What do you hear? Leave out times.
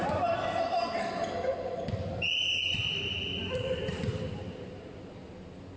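Players' voices and calls during an indoor volleyball game, echoing in a large hall.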